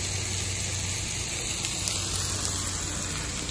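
Sliced green peppers, onions and mushrooms frying in an electric skillet: a steady sizzle.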